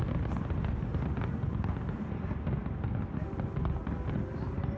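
Aerial fireworks display: many shell bursts and crackles in quick succession, their booms running together.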